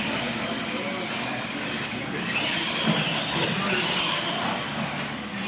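Radio-controlled monster trucks racing, the whine of their electric motors and gearing rising in pitch and then falling away through the middle of the run.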